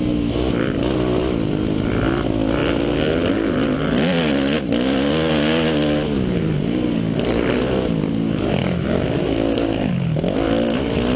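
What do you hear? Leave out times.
2005 Yamaha YZ250F's 250cc four-stroke single-cylinder engine at full race pace, heard from the rider's helmet, revving up and dropping back over and over as the bike is ridden around a motocross track.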